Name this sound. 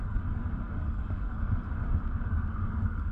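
electric scooter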